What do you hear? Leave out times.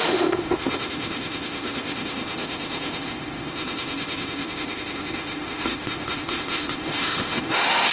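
Ink pen scratching on paper in many short strokes while inking over a pencil drawing. A few louder brushes or knocks stand out.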